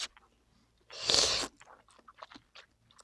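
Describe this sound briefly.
Indomie instant noodles being slurped and chewed.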